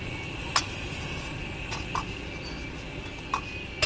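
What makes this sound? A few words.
wok and ladle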